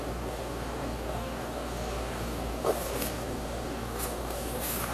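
Steady low hum with a faint high tone, and a few light knocks and clicks, the sharpest about three seconds in and a small cluster near the end, from a USB power bank and its cable being handled on a wooden workbench.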